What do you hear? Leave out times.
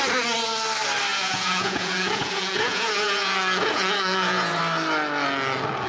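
Racing engine of an Alfa Romeo 155 touring car at full throttle on a hillclimb, rising through the gears with sharp drops in pitch at each change.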